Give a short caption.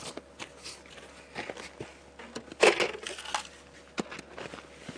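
Scattered clicks.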